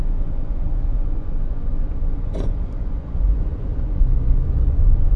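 Cabin noise inside a moving Nissan sedan: steady engine hum and tyre and road rumble, with a short click about two and a half seconds in.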